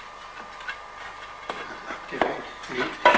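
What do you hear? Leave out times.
Wooden barrel staves knocking and clattering against one another and the hoop as they are stood up by hand to set up a herring barrel; a handful of sharp wooden knocks.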